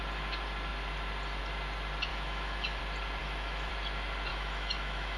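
Juvenile peafowl giving soft, short, high peeps, several of them scattered a second or so apart, over a steady background hiss.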